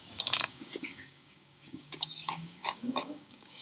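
A short cluster of faint clicks about half a second in, then scattered quieter clicks and a brief low hum, over quiet room tone.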